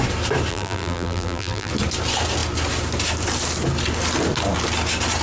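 Scattered light clicks, taps and rustles of paper plates and food being handled at a table, over a steady low hum.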